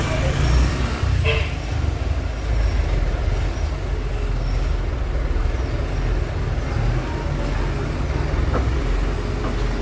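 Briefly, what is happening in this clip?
Truck engine running with a steady low rumble while creeping through slow street traffic.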